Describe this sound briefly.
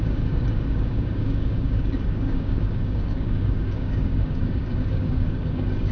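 Diesel engine and road noise of a Chenglong heavy truck heard from inside its cab while driving.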